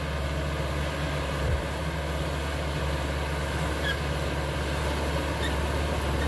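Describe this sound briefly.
CAT D5K XL crawler bulldozer's diesel engine running steadily under load as the dozer pushes a mound of soil.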